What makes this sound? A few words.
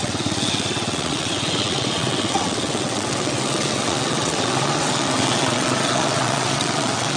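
engine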